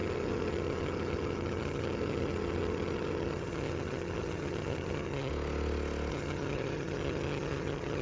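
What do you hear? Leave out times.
Small 4-horsepower Chinese outboard motor running the canoe under way.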